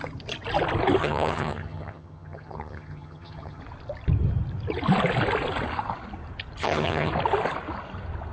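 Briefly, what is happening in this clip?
Kayak paddle strokes.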